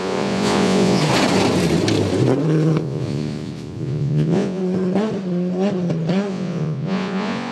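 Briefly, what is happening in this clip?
Toyota GT86 rally car at full stage pace.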